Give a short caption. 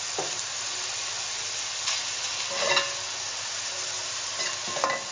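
Chunks of lamb sizzling steadily in an aluminium pot with no added oil, searing in their own melting fat over a lowered gas flame.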